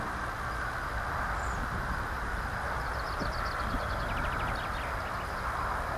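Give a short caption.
Steady outdoor noise with a low rumble of wind on the microphone.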